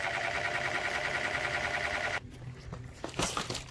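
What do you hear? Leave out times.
Pressure-washer jet hissing against a plastic box fan, in short clips broken by sharp clicks.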